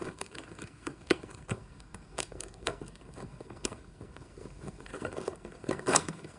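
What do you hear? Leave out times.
Plastic packaging strapping band strips being handled and tucked through a woven bag, crinkling and scraping with irregular sharp clicks.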